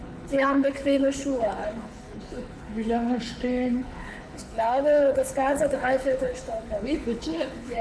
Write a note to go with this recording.
At the box office of the theatre. The sound of the amplified voice of the ticket agent and the voices of customers and other guests in the stone floor theatre entry. soundmap nrw - social ambiences, sonic states and topographic field recordings